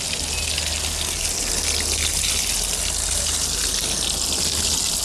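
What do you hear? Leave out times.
Water sprinkling from the rose of a 10-litre watering can onto compost and young onion plants, a steady hiss of fine streams over a low steady rumble.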